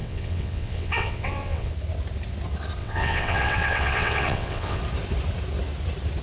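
An animal calling: a pair of short, falling cries about a second in, then a single longer call of over a second near the middle.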